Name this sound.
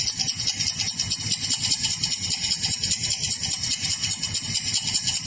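sound effect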